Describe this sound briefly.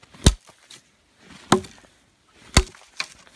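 Hatchet chopping into a tree trunk in sharp, loud, wooden whacks.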